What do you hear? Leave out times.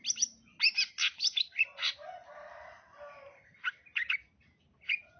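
Long-tailed shrike singing.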